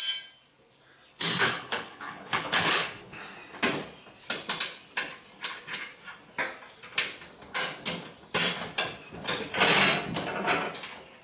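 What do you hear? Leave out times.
Metal sprayer parts and bolts clinking and clanking as brackets are fitted and bolted on, with scattered sharp knocks.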